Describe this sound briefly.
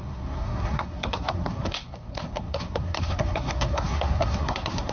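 T20 Torx screwdriver backing screws out of a string trimmer's plastic engine cover.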